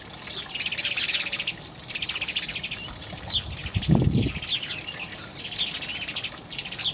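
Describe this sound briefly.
Flock of house sparrows chirping, many short high chirps coming in busy clusters.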